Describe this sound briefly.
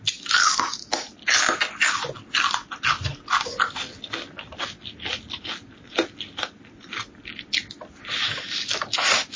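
Close-miked mouth biting and chewing crunchy food: a quick run of crackling crunches throughout.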